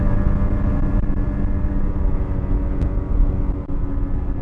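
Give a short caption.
Snowmobile engine running steadily at trail speed, its pitch rising and falling a little with the throttle, over a constant low rumble.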